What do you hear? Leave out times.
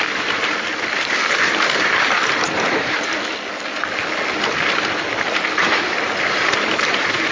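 Mountain bike rolling down a dry dirt singletrack: a continuous hiss of tyres on dirt and loose rock that swells and fades, with scattered small clicks and rattles from the bike.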